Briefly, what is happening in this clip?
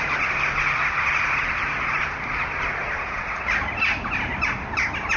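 A large flock of crows cawing, many calls overlapping into a continuous din.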